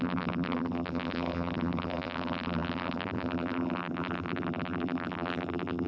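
Avro Lancaster bomber's four Rolls-Royce Merlin V12 piston engines, together with a Spitfire's engine, running in a low flypast overhead: a steady multi-engine propeller drone whose notes shift slowly in pitch as the aircraft pass and bank away.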